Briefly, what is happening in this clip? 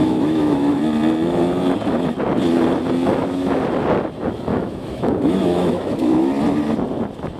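A KTM 150 SX two-stroke dirt bike engine under hard throttle, its pitch rising and falling over and over as it revs out.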